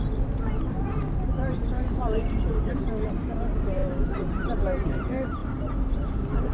Queue For Ice Cream, Aldeburgh, Suffolk, UK - Queue
On the sea front a queue is waiting for ice cream and coffee from a small shop. The service is slow and the people wait with patience. Passers-by talk and children play. Is this a very "English" scene ? I think so.
I am experimenting again with laying the mics on the ground to make use of a "boundary effect" I have noticed before.
Recorded with a MixPre 6 II and 2 x Sennheiser MKH 8020s.